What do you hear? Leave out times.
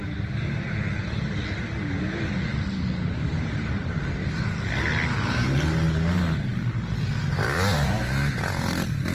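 Dirt bike engines revving on a motocross track, the engine pitch rising and falling again and again as the riders throttle up and back off over the jumps.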